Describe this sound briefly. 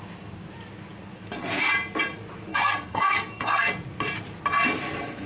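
Wooden spatula scraping and knocking against a non-stick frying pan while the fried green chilies are scraped out.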